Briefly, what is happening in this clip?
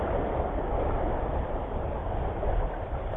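Wind buffeting the microphone over small waves washing in shallow water at the shore.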